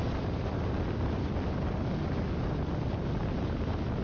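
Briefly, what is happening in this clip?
Wind rushing over the microphone of a moving motorcycle, over the low steady rumble of a Harley-Davidson XL1200R Sportster's air-cooled 1200 cc V-twin.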